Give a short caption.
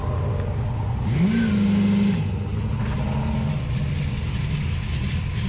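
A procession of classic cars, muscle cars and a motorcycle driving past one after another, their engines running steadily under the whole stretch. Several of them rev up and ease off as they pull away.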